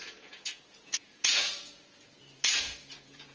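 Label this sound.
air pistol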